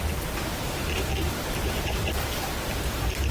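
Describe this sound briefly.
Ballpoint pen scratching across paper in short, irregular strokes, with small taps and rubs of the hand on the sheet.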